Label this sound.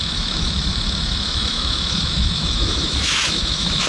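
cricket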